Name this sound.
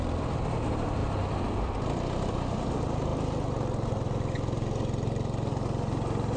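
kart engine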